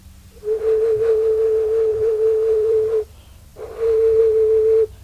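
Handmade clay whistle blown twice, each time giving one steady pure note at the same pitch with a little breath noise; the first note lasts about two and a half seconds, the second just over a second. The newly attached mouthpiece is being tested, and it sounds.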